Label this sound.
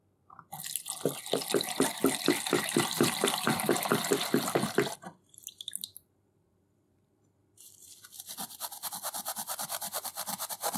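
brush scrubbing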